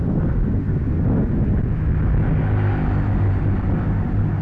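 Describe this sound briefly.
Low rumble of wind and rubbing on the microphone of a body-worn camera carried at a walk, with faint regular footstep ticks.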